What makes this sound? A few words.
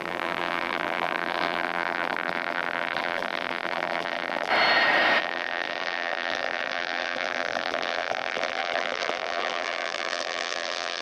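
jet airliner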